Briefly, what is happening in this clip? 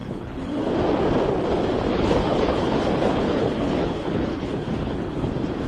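Wind rushing over an action camera's microphone on a paraglider in flight.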